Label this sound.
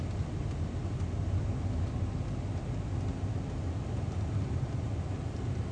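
vehicle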